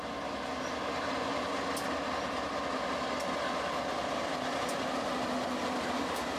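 BNSF GE diesel-electric locomotives pulling a freight train out under power, their engines running with a steady drone that grows louder as they pass. Faint sharp ticks come about every second and a half.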